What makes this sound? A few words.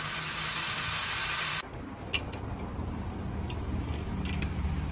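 angle grinder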